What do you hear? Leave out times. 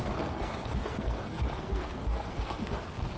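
Lake water sloshing and lapping close by.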